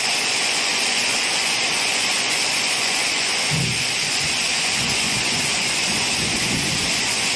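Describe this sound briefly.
Heavy rain pouring steadily onto potted plants and plastic tubs, an even hiss.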